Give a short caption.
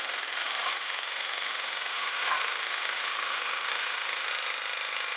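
Drill spinning a socket-reaming cutter down into an ABS fitting, shaving out glued-in PVC pipe.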